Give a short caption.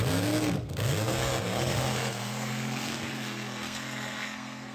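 Jet-engine drag racer launching at full thrust: a loud roar.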